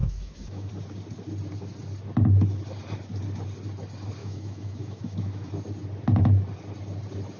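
Round bristle blending brush rubbing ink onto cardstock in circular strokes, a soft steady brushing on paper, with two brief louder knocks, about two and a half and six and a half seconds in.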